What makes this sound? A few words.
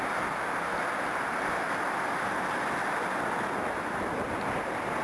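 wind and water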